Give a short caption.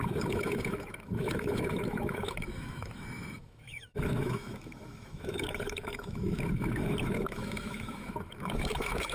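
Scuba regulator breathing underwater.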